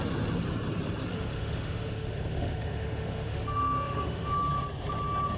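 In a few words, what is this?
backup beeper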